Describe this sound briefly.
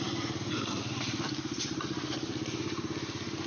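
A small engine running steadily: a low, fast-pulsing hum, with a few faint clicks over it.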